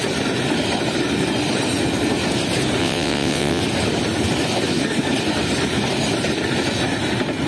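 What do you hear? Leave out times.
Diesel freight locomotive sounding its multi-tone horn as it passes at speed.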